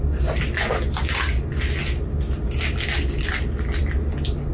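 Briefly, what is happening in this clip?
Nature Valley Crunchy granola bar's foil wrapper crinkling in short, irregular crackles as it is slowly and carefully picked open.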